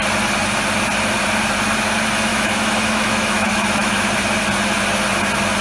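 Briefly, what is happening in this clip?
MAHO MH400E milling machine running a thread-milling pass, its spindle turning a single-point HSS boring bar at 250 rpm through cast iron. The machine gives a steady hum with a higher whine above it.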